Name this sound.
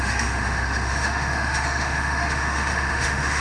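backhoe loader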